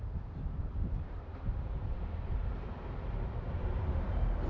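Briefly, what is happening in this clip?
Street traffic heard from the kerb.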